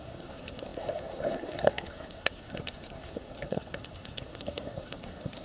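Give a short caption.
Underwater ambience: a steady watery rush with many scattered sharp clicks and crackles.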